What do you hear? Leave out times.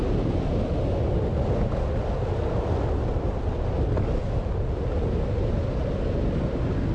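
Wind rushing over the microphone of a skier's camera while skiing downhill, mixed with the hiss of skis sliding on groomed snow. It is loud and steady throughout.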